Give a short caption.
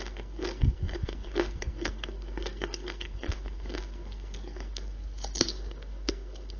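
Close-miked crunching and chewing of a raw green bell pepper slice, with many crisp bites and chews.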